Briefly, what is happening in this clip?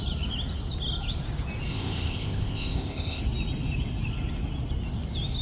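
Several wild songbirds chirping and singing in short, overlapping phrases throughout, over a steady low rumble.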